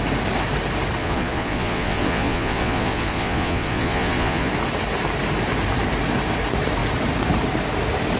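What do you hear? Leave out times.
Heavy rain falling steadily, an even hiss of rain with no thunder.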